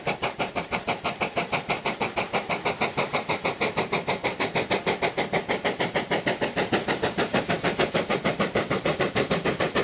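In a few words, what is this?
steam locomotive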